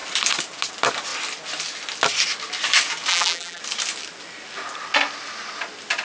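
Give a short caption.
Paper pages of a spiral-bound manual being turned and leafed through: repeated rustling swishes of paper with a few sharp flicks.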